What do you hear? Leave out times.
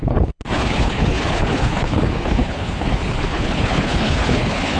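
Wind buffeting the microphone.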